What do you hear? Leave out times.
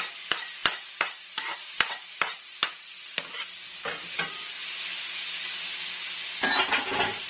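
Chopped onion sizzling in hot oil in a frying pan.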